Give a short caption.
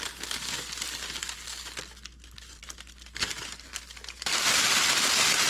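McShaker paper fry bag and seasoning packet crinkling and crackling as they are handled.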